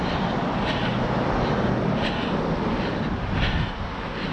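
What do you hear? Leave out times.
A runner's regular footfalls on a concrete sidewalk, heard as an even series of short slaps, over a steady rumble of wind on the microphone and road traffic.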